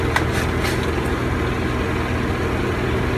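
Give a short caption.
A running furnace with a steady low hum from its motors.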